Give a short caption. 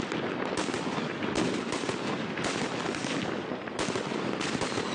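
Large fireworks display going off continuously: rapid, overlapping bangs and reports from aerial shells and batteries.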